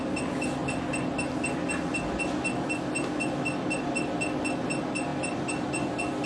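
Facial laser machine pulsing, with short high beeps repeating evenly several times a second over a steady low hum from the unit.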